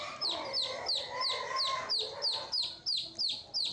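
Domestic chicks peeping steadily, about three high peeps a second, each falling in pitch. A lower, wavering call sounds underneath them for the first two and a half seconds.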